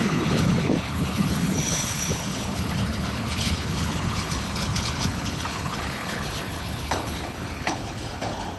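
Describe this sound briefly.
Intermodal container freight train rolling past close by.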